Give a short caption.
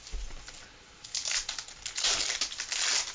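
Foil trading-card pack being torn open.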